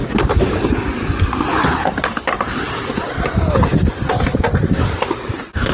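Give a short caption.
Skateboard wheels rolling and carving on smooth concrete, with repeated sharp clacks as the board and trucks hit and land.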